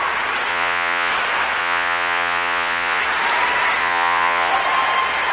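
Audience applauding steadily for a chorus.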